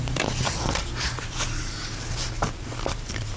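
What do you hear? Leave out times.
Paper rustling with scattered soft swishes and ticks as book pages are turned and photographs handled, over a faint steady low hum.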